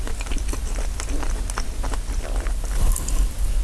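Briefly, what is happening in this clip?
Close-up chewing and biting: a person eating hard-boiled egg with chopsticks, with many small, irregular mouth clicks.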